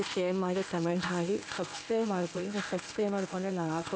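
A sparkler candle on a cake fizzing and crackling steadily, with a person's voice over it.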